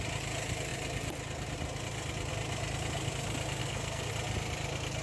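VST Shakti VT224-1D mini tractor's three-cylinder diesel engine running steadily as the tractor drives slowly.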